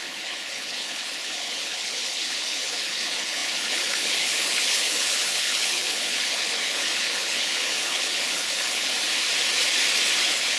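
Steady, even outdoor hiss that swells slowly and eases off near the end, with a couple of faint clicks.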